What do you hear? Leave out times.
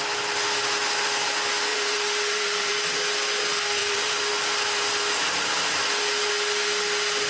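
High-Z S-1000 CNC router's spindle running at 25,000 rpm while a 0.7 mm engraving bit mills a design into a wooden door sign: a steady, even machine noise.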